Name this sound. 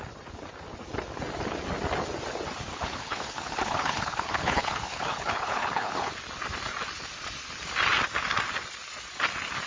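wind and rain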